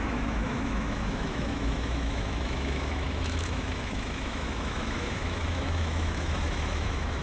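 Steady city road traffic: passing cars and heavier vehicles with a low rumble.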